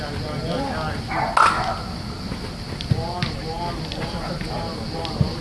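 Scattered voices of people talking and calling out on an open training pitch. A single sharp smack about one and a half seconds in is the loudest sound, followed later by a few softer knocks.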